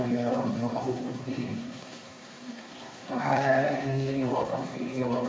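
A man's voice reciting an Arabic opening invocation in a chant-like cadence, breaking off for about a second and a half midway before going on.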